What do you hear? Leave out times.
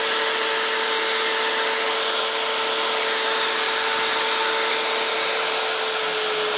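Corded electric drill, clamped horizontally as a mini lathe, running steadily while its bit drills into a wood block fed in on a mitre slide.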